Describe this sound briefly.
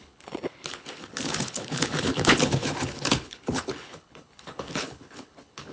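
Packing tape on a cardboard shipping box being slit with a knife and torn off, in four spells of scratchy ripping with short pauses between.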